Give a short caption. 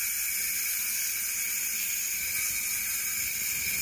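Hand-held angle grinder with a diamond blade cutting concrete: a loud, steady, high-pitched grinding noise that holds an even level.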